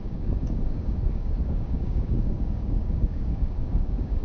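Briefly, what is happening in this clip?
Cabin noise inside an Airbus A350 airliner: a steady, loud low rumble with no distinct events.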